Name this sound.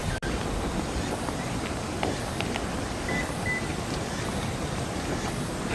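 ambience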